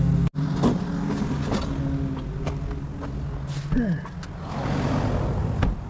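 A pickup truck's engine idling steadily, with a few light clicks and handling noises. The sound drops out for an instant about half a second in.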